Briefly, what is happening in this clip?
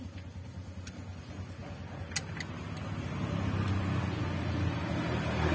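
A motor vehicle passing.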